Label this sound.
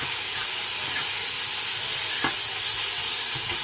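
frying pan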